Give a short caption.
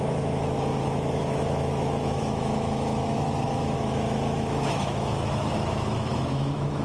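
A demolition-derby combine's engine running hard and steady, heard from inside its cab.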